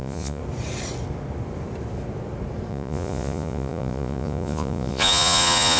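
Cordless drill-driver running for about a second near the end, driving a screw that fastens a metal drawer slide to a cabinet case.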